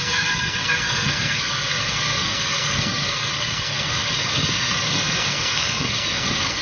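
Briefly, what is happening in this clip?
Steam hissing steadily from a standing Baldwin 4-6-2 Pacific steam locomotive, Santa Fe #3415.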